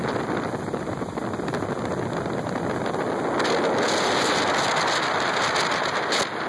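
Wind buffeting the microphone aboard a fishing boat running at speed over open water, with the rush of water under the hull. It grows louder about three and a half seconds in.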